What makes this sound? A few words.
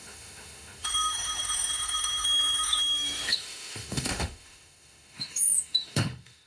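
telephone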